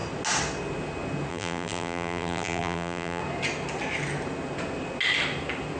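An egg cracked against the rim of a ceramic cup: a few sharp taps and clinks of shell and crockery, the loudest near the end.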